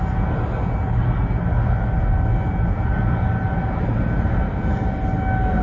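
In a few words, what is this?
tornado siren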